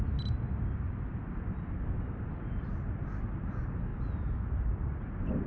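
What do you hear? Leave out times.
Steady low outdoor rumble.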